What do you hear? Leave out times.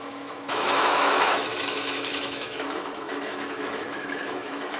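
Benchtop drill press motor running steadily.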